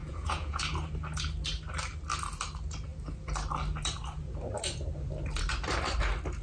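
Two people biting and chewing fried chicken wings: many small irregular clicks of mouth and teeth, faint, over a steady low hum.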